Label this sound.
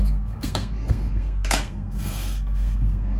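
pencil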